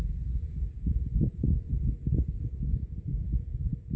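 Irregular low rumbling buffets on the microphone, soft thumps several a second with no clear tone.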